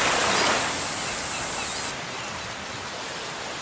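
Gentle waves washing on a sandy shore: a soft, steady hiss of surf that slowly fades.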